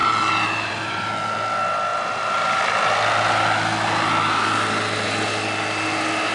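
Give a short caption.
Large battery-electric radio-controlled AH-64D Apache scale model helicopter with its motor and rotors running, a steady whine over rotor noise.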